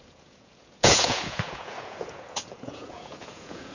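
A single hunting-rifle shot about a second in: a sudden sharp crack whose echo fades over about a second. A fainter sharp tick follows about a second and a half later.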